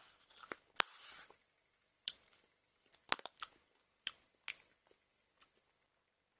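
Metal teaspoon scraping and clicking against the inside of a plastic dessert cup as the last of the chocolate mousse is scraped out. There is a longer scrape in the first second and a half, then a string of separate sharp clicks.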